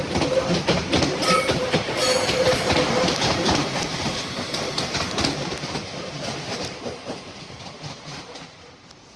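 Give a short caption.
A passenger multiple-unit train passing close by, its wheels clattering over rail joints and points, with a steady hum underneath.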